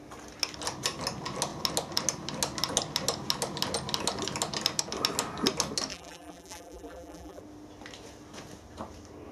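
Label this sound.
clicking mechanism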